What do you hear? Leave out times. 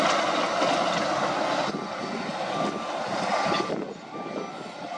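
Heavy diesel earthmoving machinery, a bulldozer and dump trucks, running steadily.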